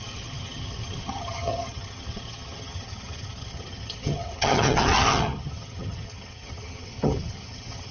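Potato and semolina mixture sizzling softly in oil in a frying pan as herbs are scattered on, with a loud rasping burst about a second long around the middle, and a spatula starting to stir the mixture near the end.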